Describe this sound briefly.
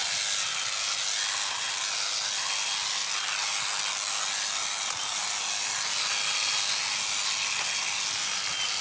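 Honda HHH 36 AXB cordless battery hedge trimmer running and cutting into a dense hedge, a steady buzzing whine whose pitch wavers as the blades bite into the growth.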